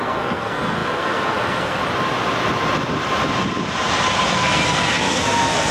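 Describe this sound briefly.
Jet airliner engines: a steady, loud rush of engine noise.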